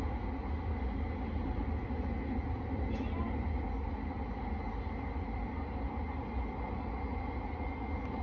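Steady running noise of a Tohoku Shinkansen train heard from inside the passenger car: an even low rumble with a faint steady high whine on top.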